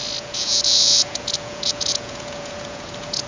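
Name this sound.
cicada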